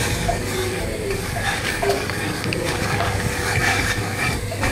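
A hand whisk stirring a thin cocoa-and-milk sauce in a stainless steel pot, faint, with soft scraping and a few light clicks against the pot.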